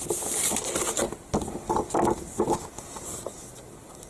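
Clear plastic comic bag crinkling and rustling as a comic and its card backing board are slid out of it, fading about a second in. After that come a few faint handling sounds, then quiet.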